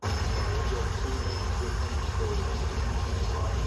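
Harsh noise from a live rig of effects pedals and a mixer cuts in abruptly about a quarter second in: a loud, dense, unbroken wall of noise with a heavy deep rumble and faint wavering tones in the middle.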